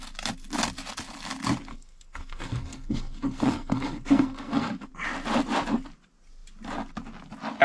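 A bag of rucola crinkling and rustling as it is handled, in irregular bursts, with a sharp knock near the end.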